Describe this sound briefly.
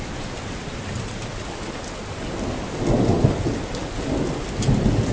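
Steady rain falling.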